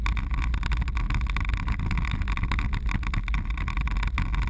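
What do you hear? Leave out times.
Steady low rumble of wind and road noise on a bicycle-mounted camera while riding.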